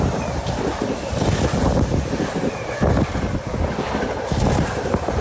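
NJ Transit Arrow III electric multiple-unit train passing at speed close by without stopping: a loud, steady rumble of steel wheels on rail with quick irregular clatter.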